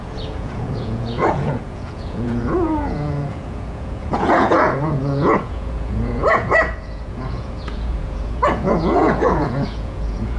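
Dogs barking and yipping in short bursts, with a short falling call about three seconds in. The loudest bursts come around the middle and near the end.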